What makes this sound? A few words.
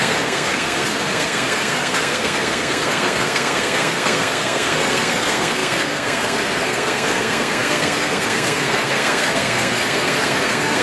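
rain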